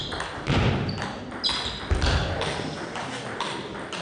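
A table tennis ball bouncing on a sports-hall floor after the rally ends: a few sharp clicks and knocks about half a second to a second apart, growing fainter, with footsteps on the hall floor.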